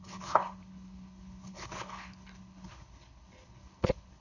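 Knife slicing a lime into wedges on a cutting board: a sharp knock of the blade against the board about half a second in, and another cutting stroke about two seconds in. A low steady hum stops about three seconds in.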